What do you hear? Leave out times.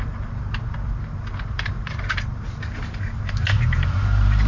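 Scattered light clicks and knocks.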